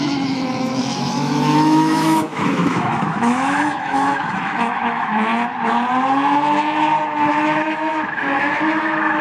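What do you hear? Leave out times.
Nissan 350Z's 3.5-litre V6 engine revving hard through a drift run, its pitch climbing and falling again and again with a couple of brief drops as the driver lifts. Tyres squeal and skid as the car slides sideways.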